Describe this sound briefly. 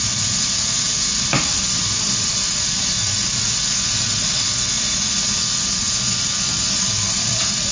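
Steady high-pitched hiss with a faint low hum under it.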